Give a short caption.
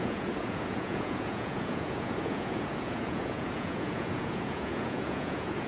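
Continuous rushing water: a steady, even hiss with no rise and fall of separate breaking waves.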